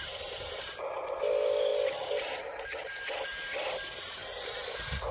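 Small electric motors and gearboxes of radio-controlled construction models whirring in spells that start and stop, with a thin high whine.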